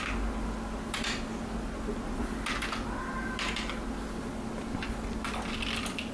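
Computer keyboard and mouse clicks: about half a dozen separate taps, irregularly spaced, over a faint steady hum.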